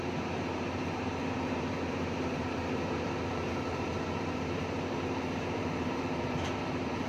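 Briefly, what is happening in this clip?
Doosan DX140AF excavator's diesel engine running steadily with its hydraulics.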